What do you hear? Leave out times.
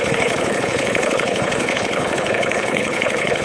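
Homemade single-cylinder model steam engine running at speed with a rapid, even beat, its burner shut off so it runs on the boiler's stored steam pressure.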